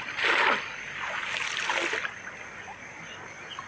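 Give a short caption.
Shallow river water splashing and sloshing as people wade and work cast nets.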